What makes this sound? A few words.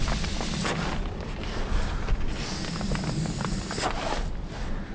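sleeping pad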